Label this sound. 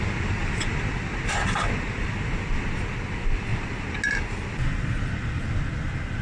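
mug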